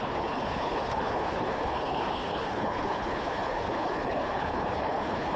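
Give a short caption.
Water pouring over a low dam spillway, a steady rush of falling and churning water.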